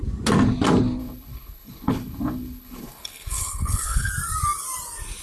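Opel Astra H bonnet being opened: two sharp metallic clunks with a short ringing about half a second in, then a smaller knock, followed by fainter rattling as the bonnet is raised and propped.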